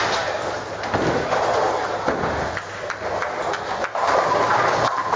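Ten-pin bowling alley din: balls rolling down the lanes and pins clattering, with scattered knocks throughout, a little louder from about four seconds in.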